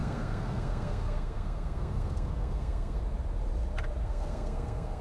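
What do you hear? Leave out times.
A car driven hard on a race track, heard from inside the cabin: a steady, loud low rumble of engine and tyre and road noise, with no gear changes or sudden events.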